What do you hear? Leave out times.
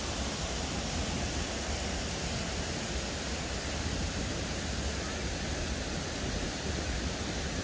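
Rushing water of a waterfall and its whitewater rapids: a steady, loud hiss, shifting abruptly in tone a few times.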